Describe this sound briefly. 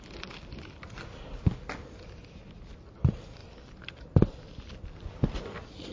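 Small covering iron sliding over laminating film on an EPP foam wing: soft rustling and crinkling of the film as it is ironed down, with several short sharp knocks spread through.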